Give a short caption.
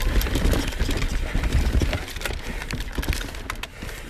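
Knolly Fugitive mountain bike descending dirt singletrack at speed: tyres rolling over dirt and roots, with frequent rattles and knocks from the bike over the bumps.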